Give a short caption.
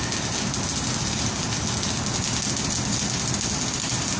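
Stick-welding arc burning a 2.6 mm cast iron electrode on a cast iron flange repair, with a steady crackling hiss.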